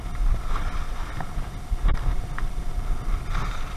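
Wind rumbling on a chest-mounted action camera's microphone during a downhill ski run, over the hiss of skis sliding on snow. One sharp knock about two seconds in.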